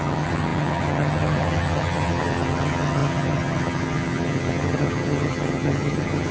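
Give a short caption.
Morbark Tornado 15 wood chipper's engine running.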